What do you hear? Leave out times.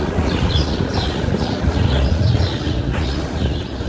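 Small birds chirping over and over in quick, short calls, over a low steady rumble.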